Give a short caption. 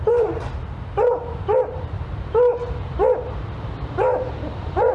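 A dog barking repeatedly.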